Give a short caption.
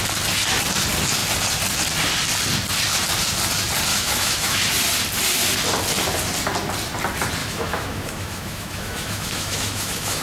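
Gloved hands rubbing and kneading wet two-part resin into a pipe patch-repair liner lying on a plastic sheet, a run of uneven rubbing strokes: the liner is being wetted out (impregnated) with resin.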